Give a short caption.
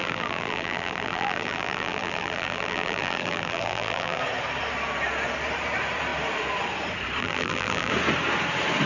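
John Deere 5405 tractors' diesel engines running as the tractors drive slowly on the road.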